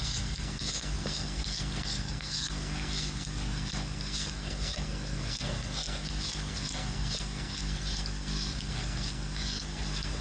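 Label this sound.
knife on pencil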